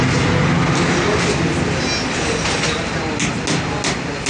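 A steady machine hum that slowly fades, then about four sharp knocks in the last second and a half as a large wooden board is shifted and butted into place on a CNC router bed.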